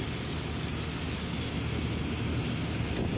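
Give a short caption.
Water jet hissing as it is sprayed onto aluminium mesh air filters, over a steady low machine hum.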